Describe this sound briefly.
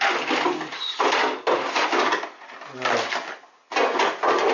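Small cardboard boxes of typewriter ribbon cassettes rummaged through and handled in an aluminium storage tin: irregular rustles, scrapes and knocks.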